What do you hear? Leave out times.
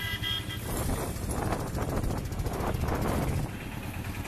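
Auto-rickshaw engine running steadily with a low putter during a ride through town traffic.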